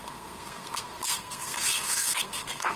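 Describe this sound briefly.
Paper pages of a small storybook being turned by hand.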